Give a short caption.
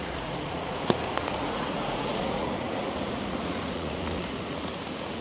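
Steady rain falling, an even hiss with a low rumble underneath.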